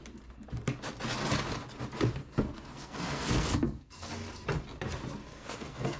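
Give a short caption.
Cardboard box and packaging being opened and handled: irregular rustling and scraping with knocks and clicks.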